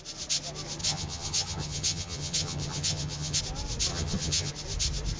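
A soft hiss pulsing evenly about twice a second, like interference in the recording, over a steady low hum and a faint murmur of distant voices.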